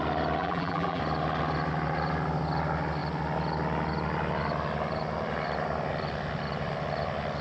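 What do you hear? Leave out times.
Small propeller aircraft flying low overhead.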